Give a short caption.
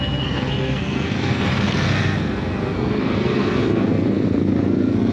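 Motorcycle engines idling steadily at the roadside while other motorcycles and a scooter ride past, their engine noise swelling as each goes by.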